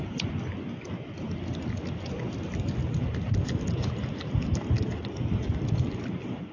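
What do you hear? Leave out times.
Elderly small dog, her right gum swollen, eating food from a hand: a run of faint, quick clicks and smacks of chewing and licking.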